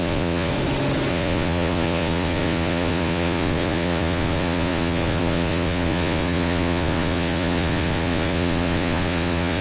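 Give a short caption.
The motor of a small open passenger boat running steadily under way, with a low hum under the rush of wind and water.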